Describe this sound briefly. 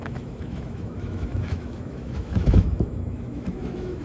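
Soft rustling and light bumps of t-shirt yarn strips being pulled and pushed through a rug-weaving frame by hand.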